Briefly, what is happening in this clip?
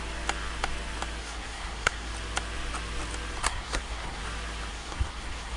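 A small drawknife shaving a wooden leg in short strokes: scraping cuts with about nine sharp clicks of the blade, over a steady background hiss.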